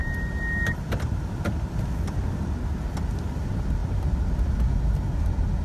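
In-cabin road and engine noise from a 2005 Kia Carnival's V6 on the move, a steady low rumble with a few light clicks. A thin, steady high tone stops about a second in.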